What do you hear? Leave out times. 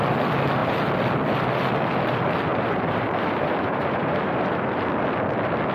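Steady rush of wind over the microphone of a camera mounted on a car's roof, mixed with tyre and road noise from the car driving along.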